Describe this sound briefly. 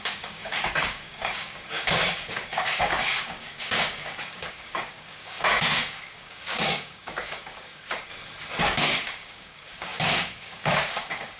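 Boxing gloves striking punch mitts in combinations: sharp smacks, often two or three in quick succession, with short pauses between the combinations.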